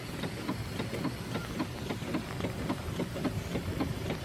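Steam launch's reciprocating steam engine running under way, a quick, even beat of knocks and chuffs.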